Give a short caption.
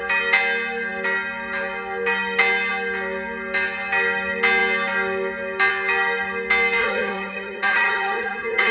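Church bells swinging and ringing, calling to a service.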